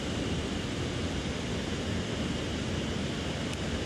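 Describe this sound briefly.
Mountain stream water rushing steadily.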